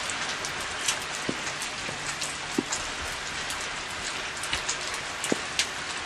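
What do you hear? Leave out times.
Steady rain falling, an even hiss with scattered sharp drops ticking.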